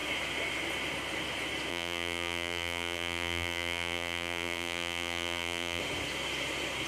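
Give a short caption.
Aquarium water running steadily, an even hiss of moving water with no breaks.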